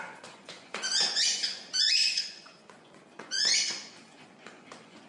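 A puppy squealing in three high-pitched cries, each under a second long, with faint clicks before them.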